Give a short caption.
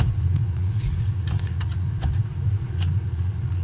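Computer keyboard being typed on in short, irregular runs of key clicks, over a steady low hum.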